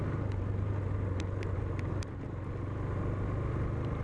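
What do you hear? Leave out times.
Yamaha Fazer motorcycle engine running steadily while riding slowly along a dirt road.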